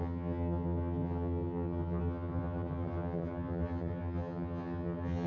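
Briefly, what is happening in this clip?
Scania Citywide LF articulated city bus running under way.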